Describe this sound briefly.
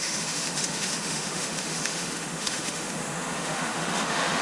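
Dry grass and stalk fibres rustling and crackling as hands tear and rub them into a tinder bundle, with scattered small snaps.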